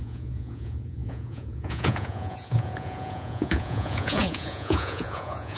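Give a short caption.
Front door being opened.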